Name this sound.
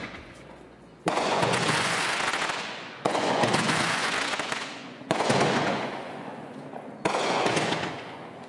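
firework shell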